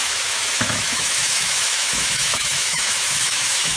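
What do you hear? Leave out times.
Mashed taro sizzling in hot oil in a frying pan with fried onions, spices and prawns, stirred with a wooden spatula.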